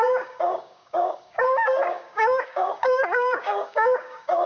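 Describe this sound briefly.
Hounds baying.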